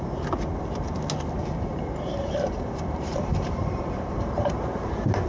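Spark plug leads being pushed back onto the plugs of a car engine: scattered light clicks and knocks from the plug caps and the hands working around the cam cover. The two sharpest knocks come close together near the end.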